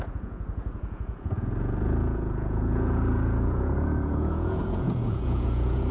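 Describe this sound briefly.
Honda Super Cub C125's single-cylinder four-stroke engine running as the bike rides.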